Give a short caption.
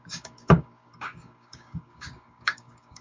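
A plastic zip tie being threaded through a wooden chassis and worked tight around a hobby servo: irregular small clicks and short scrapes of plastic on wood.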